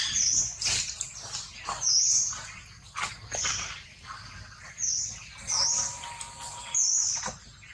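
Short, high-pitched chirping calls repeating about once a second, with faint ticks in between.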